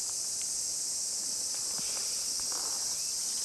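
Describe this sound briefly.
Dense, steady chorus of insects, high-pitched and unbroken.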